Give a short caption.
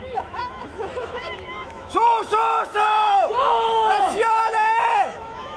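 Spectators' voices shouting close by.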